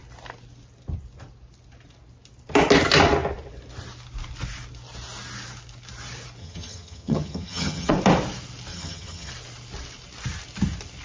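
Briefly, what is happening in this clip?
Kitchen clean-up handling noise.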